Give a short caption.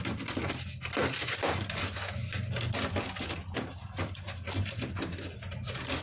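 A toothbrush scrubbing the Makita 9553B angle grinder's bevel gear and gear housing in a metal tray, with quick scratchy strokes and clicks.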